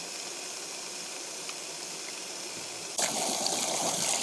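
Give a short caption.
Food sizzling in oil in a pot on a camping gas stove. It starts as a steady hiss.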